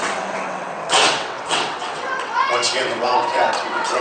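Girls' voices calling out and chattering on and around the field, high-pitched and overlapping, with one short, loud noise about a second in.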